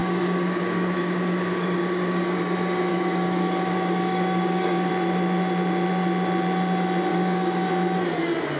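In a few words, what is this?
air compressor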